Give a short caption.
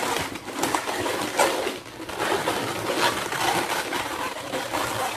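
Inflated 260 latex twisting balloons rubbing and squeaking against each other as one is worked through a balloon figure's body.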